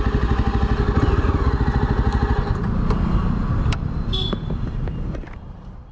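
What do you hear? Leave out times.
Yezdi Adventure's 334 cc single-cylinder engine running at low speed with an even, pulsing exhaust note.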